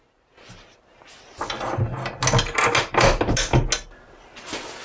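A cast-iron Record No. 4 bench vise on its swivel base being tilted over on a steel hinge base: quiet at first, then a run of irregular metal knocks and clunks from about one and a half seconds in, and a short hiss near the end.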